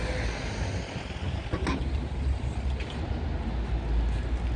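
Outdoor city street noise with a low wind rumble on the microphone, and one short sharp click about one and a half seconds in.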